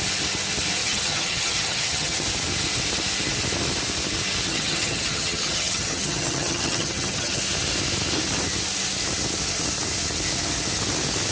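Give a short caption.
Electric maize crushing machine running steadily while grinding dry maize into chicken feed: a loud, even hiss over a steady low hum.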